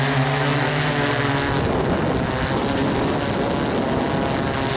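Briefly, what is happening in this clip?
DJI S800 hexacopter's six Tiger MN4014 320KV motors with 15-inch propellers humming in flight, the pitch wavering and beating as the motors keep correcting against gusty wind.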